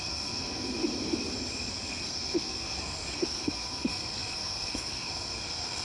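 Crickets chirring steadily in a night ambience, with about seven short, sharp low sounds scattered through it.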